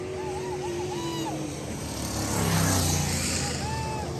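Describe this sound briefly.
Dirt modified race cars racing around a dirt oval, their engines rising and falling in pitch as cars pass by one after another.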